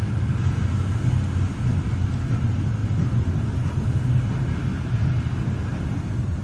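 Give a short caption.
Freight train wagons rolling past: a steady low rumble of wheels on rail that eases slowly in level as the train brakes.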